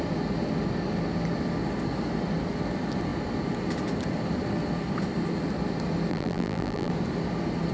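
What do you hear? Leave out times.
Steady cabin drone inside an Airbus A321 on the ground, its engines running at low taxi power, a constant low hum that doesn't change.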